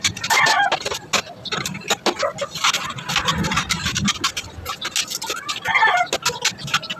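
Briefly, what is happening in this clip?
Irregular sharp wooden clicks and knocks from the slatted wooden frame of a crib being handled and worked loose or fitted together by hand.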